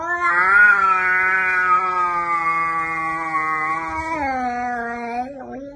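A cat giving one long, drawn-out yowl of about five seconds, its pitch rising at the start, holding steady, then rising briefly again and falling away near the end.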